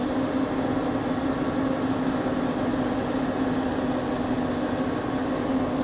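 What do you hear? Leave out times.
Aerial tramway (téléphérique) in motion: a steady, unbroken mechanical drone with a strong low hum.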